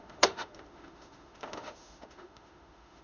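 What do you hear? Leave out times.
Hand tools working a standing-seam metal roof panel edge: scattered metal clicks and short scrapes.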